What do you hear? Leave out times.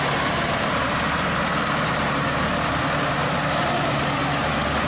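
Engine of a farmer-built straw-gathering machine, converted from an old combine harvester, running steadily as the machine travels.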